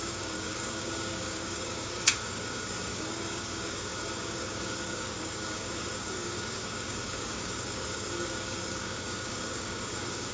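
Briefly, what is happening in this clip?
Steady mechanical hum and buzz of the shaking device vibrating a plastic tub of sand to simulate an earthquake.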